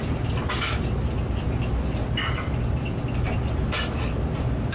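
Metal tongs clinking against a large aluminium stockpot while stirring and separating a big batch of boiling spaghetti: a handful of sharp metallic clinks, spaced about a second or more apart, over the steady low rumble of the boiling pot.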